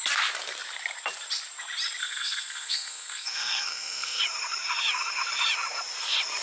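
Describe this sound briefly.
Outdoor ambience of small birds chirping and insects calling over a steady hiss.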